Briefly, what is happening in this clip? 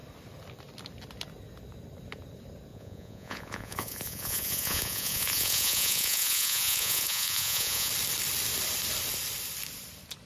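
Egg frying in a small skillet on a camp stove.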